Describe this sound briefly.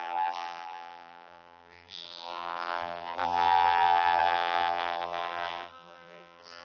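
Live basketball game sound in a gym: a ball dribbling on the hardwood under indistinct shouts from players and spectators.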